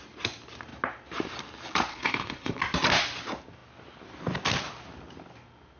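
Paper envelope and packaging being handled: irregular rustling and crackling in short bursts, the longest about two and a half seconds in and another near the end, as a card is worked out of its paper wrapping.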